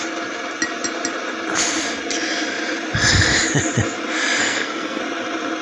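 A glass mug being shifted on a Keurig coffee maker's drip tray. About three seconds in there is a short rumble and two sharp clinks as it is set straight under the spout, over a faint steady hum.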